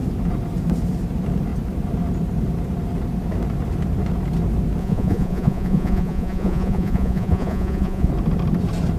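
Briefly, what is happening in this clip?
Running noise inside a 583-series electric sleeper train, heard from a berth above a motor car's bogie: a steady rumble of wheels on rail with a faint steady hum.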